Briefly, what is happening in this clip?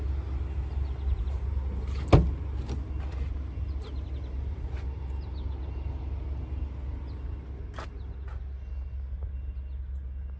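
Jeep Wrangler door unlatched and swung open.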